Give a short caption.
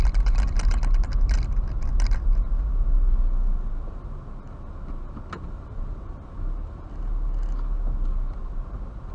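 Car cabin noise heard from a dashboard camera while driving: a heavy low road rumble with frequent sharp clicks and rattles.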